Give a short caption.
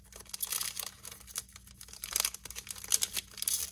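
Foil wrapper of an Upper Deck hockey card pack crinkling and tearing as it is ripped open by hand in a run of short, uneven rips. The pack is hard to rip open.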